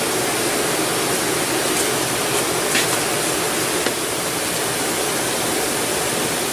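Steady rushing hiss with a few faint clicks about one and a half to three and a half seconds in.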